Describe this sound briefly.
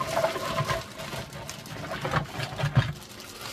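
Plastic bags rustling and crinkling as 3D-printed statue parts are shaken out of them, with light knocks of the parts landing on a countertop.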